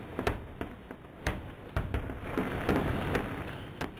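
Aerial fireworks shells bursting one after another: a run of sharp bangs, with a stretch of crackling in the middle.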